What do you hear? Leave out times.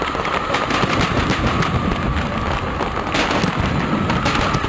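Fireworks display.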